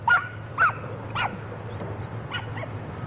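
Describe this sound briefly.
A dog giving play barks.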